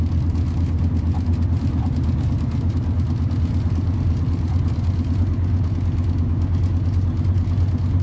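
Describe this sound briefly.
Bristol K5G double-decker bus's Gardner five-cylinder diesel engine running steadily under way, heard loud from inside the lower saloon as a deep, even drone.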